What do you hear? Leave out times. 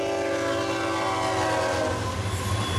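A diesel locomotive's horn sounds the grade-crossing signal, long, long, short, long, the last blast dropping in pitch as the locomotive passes. Under it runs the engine drone.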